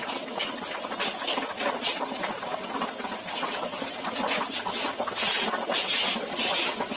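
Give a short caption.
Pot of mung bean soup boiling hard.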